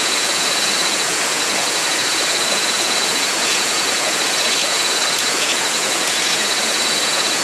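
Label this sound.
hand saw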